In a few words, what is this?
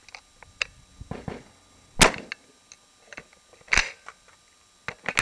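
gunshot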